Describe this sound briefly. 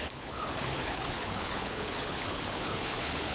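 Steady, even wash of ocean surf.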